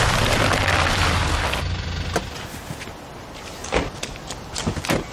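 Car road and engine noise fading away as the car pulls up and stops, followed by a few short clicks and knocks from a car door being opened and someone getting out.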